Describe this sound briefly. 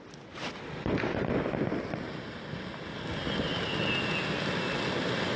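Ground fountain firework burning.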